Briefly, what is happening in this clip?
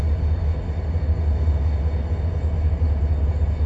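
EMD GP40-series diesel locomotive engines running with a steady low rumble.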